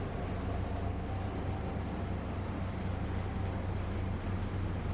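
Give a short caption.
Motor grader's diesel engine running steadily with a low, droning hum.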